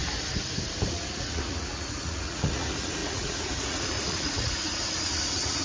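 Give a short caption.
SNCF 241P steam locomotive moving slowly past at close range, its steam hissing steadily over a low rumble of the running gear, with scattered knocks and clanks. The sound grows louder as the engine draws near.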